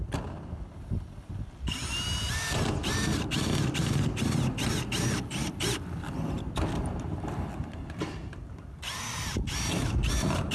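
Milwaukee M18 cordless screw gun driving self-drilling screws through corrugated metal roofing sheets, one screw after another. Each screw is a short burst of motor whine that rises and falls. The screws come in quick runs, with a pause in the middle.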